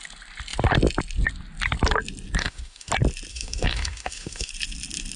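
Water sloshing and gurgling around an action camera at and just below the sea surface, with irregular splashes and knocks.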